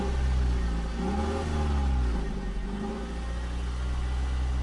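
A loud, steady, low engine-like drone whose pitch swells up and back down once, about one and a half to two and a half seconds in.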